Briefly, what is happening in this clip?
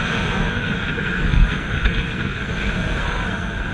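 Wind rushing over the microphone of a bike-mounted camera while a road bicycle rides fast downhill, with the tyres rumbling on coarse asphalt.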